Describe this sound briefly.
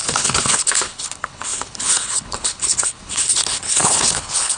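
A sheet of A5 copy paper being folded and creased by hand on a table.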